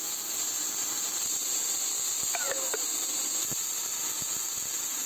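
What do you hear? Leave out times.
Electric arc welding on sheet steel: a long continuous weld run with a steady crackling hiss.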